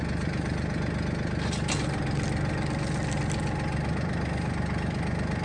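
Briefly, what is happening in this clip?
Tractor engine idling steadily while a steel log chain clinks now and then as it is wrapped around a log and hooked to the hitch.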